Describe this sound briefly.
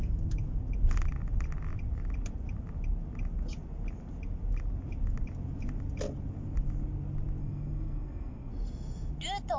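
Car engine and road noise inside the cabin.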